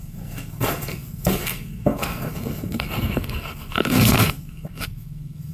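Handling noise of a phone camera being picked up and moved: a few short clicks and rustles, then a louder rubbing scrape about four seconds in.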